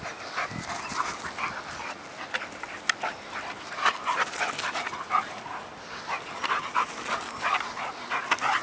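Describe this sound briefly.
Dogs panting rapidly and hard while running and chasing each other in play, a quick regular breathing rhythm that keeps up throughout.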